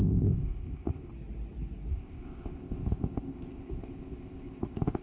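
Low, steady rumble of a car idling, heard from inside the cabin, with a louder low thump at the start and a few faint clicks.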